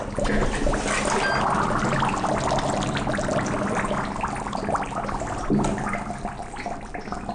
Saint-Cierge-la-Serre, France - Big bubbles big problems
In an underground mine, I'm trying to explore, but I encounter problems. My feet makes bubbles. It's nothing else than methane gas, an explosive gas. Incomes are massive. Detector is becoming crazy and it's shouting alert. In fact, this is a dangerous place.